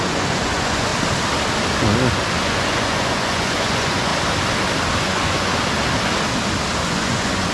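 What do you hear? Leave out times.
Steady rush of water from waterfalls and a rocky mountain stream.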